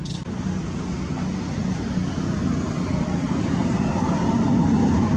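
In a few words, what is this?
ambient noise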